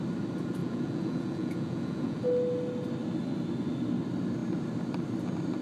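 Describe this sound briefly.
Steady low cabin drone of a Boeing 777-200 airliner in flight, heard from a window seat over the wing.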